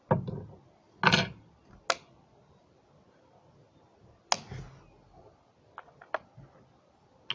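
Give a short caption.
Scattered knocks, taps and clicks as a small opened plastic battery is handled and set down on a plywood board.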